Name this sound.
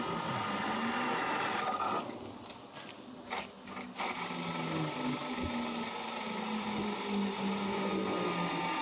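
power drill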